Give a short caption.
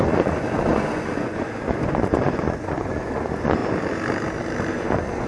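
ATV engine running under way on a rough gravel road, with wind buffeting the microphone.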